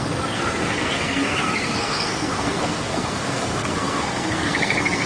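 Steady noise of a small waterfall pouring into a rock pool, with a bird singing over it: a fast trill followed by high chirps, heard twice.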